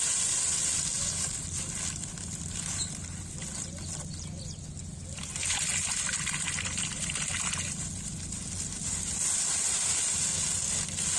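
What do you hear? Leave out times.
Thin plastic carrier bag rustling and crinkling in short bursts, a dozen or so times, as it is handled, over a faint low steady hum.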